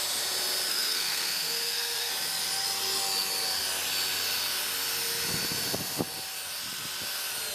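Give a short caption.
TORQ random orbital polisher running on car paint with an orange foam cutting pad, working correcting cream into swirled black paint.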